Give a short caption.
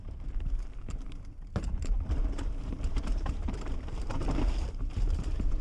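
Mountain bike riding fast down a rocky, rooty dirt trail: wind rumbling over the action camera's microphone, with tyres crunching over dirt and stones and the bike rattling and knocking over rocks and roots.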